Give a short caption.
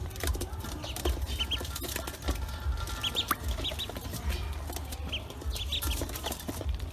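A group of ducklings peeping, many short high peeps overlapping one another throughout, with scattered light clicks as they peck feed off the metal basin.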